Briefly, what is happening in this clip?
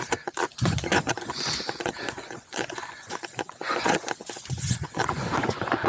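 Hardtail mountain bike descending a rough, rooty trail: its tyres and frame clatter over roots and rocks in a steady run of knocks.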